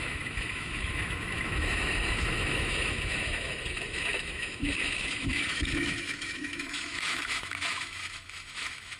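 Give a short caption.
Steel lattice radio tower collapsing in a controlled demolition: a rushing, rattling noise builds as the tower falls.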